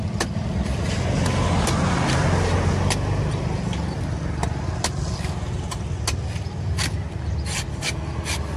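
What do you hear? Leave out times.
A knife chopping and shaving the husk off a young green coconut on a wooden block: sharp, irregular chops, some in quick runs. Under them a steady low rumble of passing road traffic.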